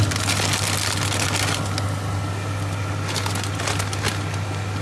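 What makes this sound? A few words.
plastic packet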